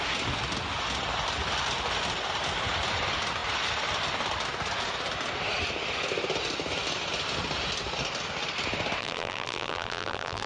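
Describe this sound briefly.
A 5-inch gauge live-steam locomotive running along the track, heard from aboard: a steady, loud running noise with fine clicking of wheels on the rails.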